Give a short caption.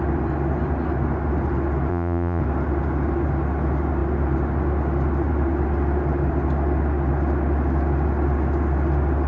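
Cabin noise of a Boeing 737-800 at cruise, heard from a forward window seat: the steady rush of airflow and the drone of its CFM56-7B turbofan engines, with a strong deep hum underneath.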